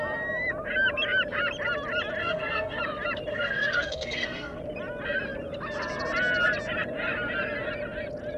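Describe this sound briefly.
A crowd of birds calling at once, short chirps and calls overlapping almost without pause, over a faint steady hum.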